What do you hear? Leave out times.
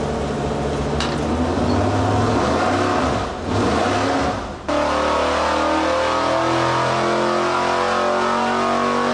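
350 cubic-inch small-block Chevy V8 with a hydraulic flat-tappet cam, running on an engine dyno. It is pulled up through the rev range under load.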